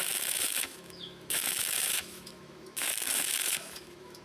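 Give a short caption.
Stick-welding arc on thin galvanized steel, struck in short bursts: after a fairly quiet stretch with faint ticking.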